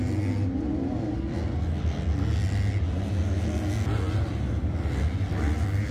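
250cc four-stroke supercross motorcycles running on the track, engines revving up and down with the throttle.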